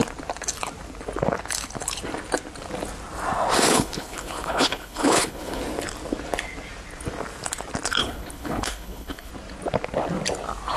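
A person biting and chewing pieces of dark brown bread close to the microphone: a run of sharp, crisp bites and chewing sounds, the loudest bites about three and a half and five seconds in.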